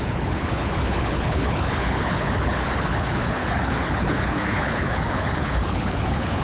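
Distant air-show aircraft flying overhead: a steady rushing engine noise that swells about one and a half seconds in and falls away about five and a half seconds in, over a low rumble of wind and surf.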